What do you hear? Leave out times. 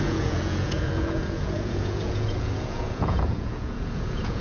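City street traffic heard from close among it: car and truck engines running nearby over a steady low rumble, with the pitch of an engine rising and falling now and then.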